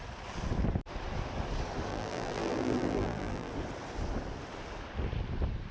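Surf breaking and washing against the blocks of a rock jetty, with wind buffeting the microphone. The sound cuts out briefly about half a second in.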